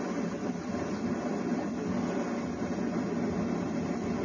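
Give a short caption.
Pressurized diesel stove burner running with a steady rushing noise while it is still warming up, its flame yellow and a priming flame still burning beneath the burner.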